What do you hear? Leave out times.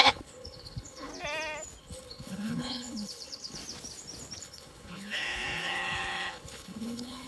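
Zwartbles lambs and sheep bleating again and again, one call after another with short gaps.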